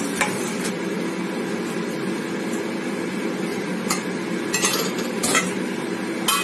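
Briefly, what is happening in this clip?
Metal spatula stirring in a metal kadai, knocking and clinking against the pan a number of times.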